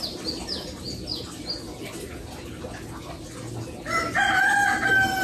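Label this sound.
rooster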